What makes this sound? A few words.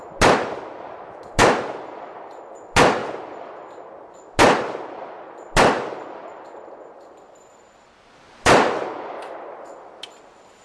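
pistol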